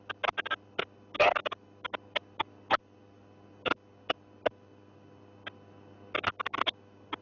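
Irregular sharp clicks and crackles, bunched at the start and again about two-thirds of the way through, with single ticks in between, over a faint steady hum.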